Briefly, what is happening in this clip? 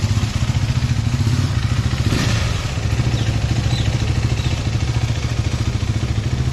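KTM 390 Duke's single-cylinder four-stroke engine running as the bike is ridden slowly at low throttle, freshly started after a month standing unused.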